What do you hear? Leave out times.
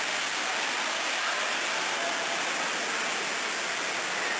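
Steady, loud rush of rainwater flooding through a building, an unbroken hiss of pouring and churning water.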